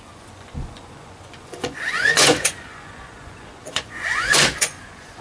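Nail gun driving two nails into timber joists, about two seconds apart, each shot preceded by a short rising motor whine. A softer knock comes about half a second in.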